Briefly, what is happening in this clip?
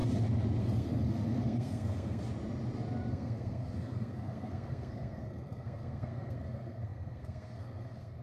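M250 series Super Rail Cargo freight electric multiple unit passing at close range, its wheels rumbling on the rails with a regular pulsing beat.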